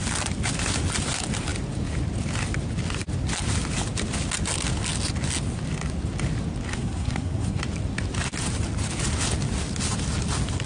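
A metal hand tool scraping and chopping into soil among dry straw mulch, making a run of short crackly scrapes, rustles and clicks. They are busiest in the first half, with one sharp click about three and a half seconds in. The soil is being loosened to sow cotton seed.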